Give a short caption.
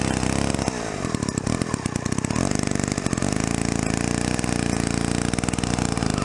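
Druzhba-4 Elektron single-cylinder two-stroke chainsaw running while sawing into a tree stump.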